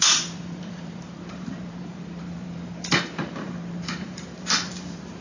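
A metal curtain rod knocking into its plastic adhesive wall hooks: one sharp click just after the start, then two fainter clicks about three and four and a half seconds in, over a steady low hum.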